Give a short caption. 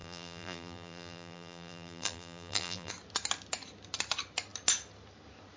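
Utensils and dishes clinking and clattering.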